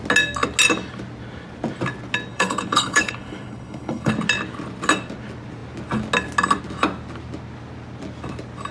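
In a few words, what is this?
wrench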